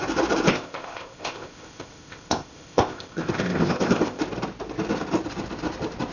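A small hacksaw sawing through a white plastic part in quick back-and-forth rasping strokes, easing off for a moment about one and a half seconds in before the strokes pick up again.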